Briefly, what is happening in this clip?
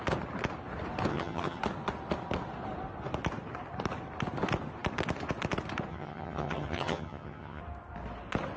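Heavy gunfire.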